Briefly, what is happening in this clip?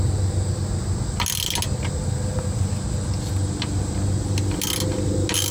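Hand ratchet clicking as it backs out an alternator bracket bolt: a short burst of pawl clicks on each return swing.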